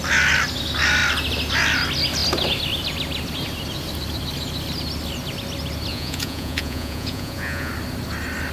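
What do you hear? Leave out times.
Birds singing and calling.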